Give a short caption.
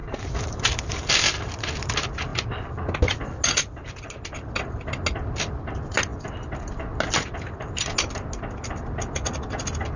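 Scattered sharp clicks and clinks of small metal parts (nuts, screws and a brass pogo pin) being handled and fitted onto an aluminium battery-holder plate, a few of them much louder than the rest.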